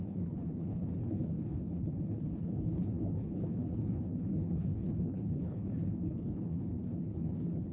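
Steady roar of an Airbus A320-family jet's engines and rushing air heard inside the passenger cabin during the climb after takeoff.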